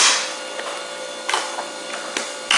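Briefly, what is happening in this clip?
Discs pressed onto the centre hubs of a steelbook's clear plastic disc tray.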